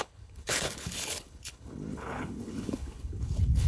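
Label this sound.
wind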